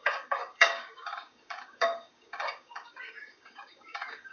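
Wooden spatula scraping and knocking against a nonstick frying pan as it pushes lumps of butter around, in short, uneven strokes about two a second.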